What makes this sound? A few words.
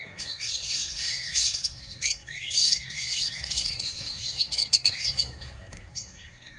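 lovebird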